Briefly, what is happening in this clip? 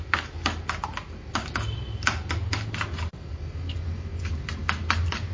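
A metal spoon beats raw egg mixture in a stainless steel bowl.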